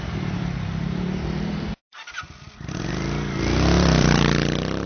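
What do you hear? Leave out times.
Engine-like rumble that runs steadily.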